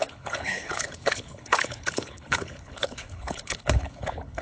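Dog lapping water from a metal bowl: a quick, irregular run of short wet laps, several a second.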